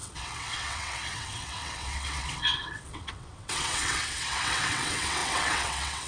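Water spray lance hissing as it wets compost in seed trays to saturate it: a steady spray, a short break about two and a half seconds in, then spraying again.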